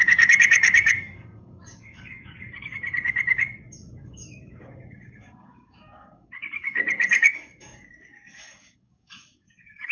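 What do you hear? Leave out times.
Yellow-vented bulbul (trucukan) calling.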